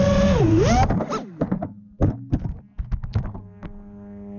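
FPV quadcopter's motors whining at high speed, dipping and rising in pitch, then cutting off about a second in as the drone crashes. A rapid string of knocks and thuds follows as it tumbles into the dirt, and a steady low hum sets in near the end.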